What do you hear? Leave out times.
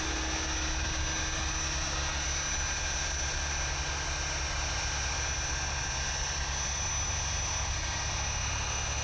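Align T-Rex 550E electric RC helicopter hovering and manoeuvring: a steady high whine from its electric motor and drive over the whir of the rotor blades, with little change in speed.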